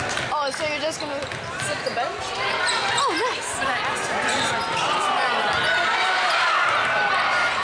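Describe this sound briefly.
Basketball bouncing on a hardwood gym floor during play, under the steady chatter of many spectators' voices in a large gym.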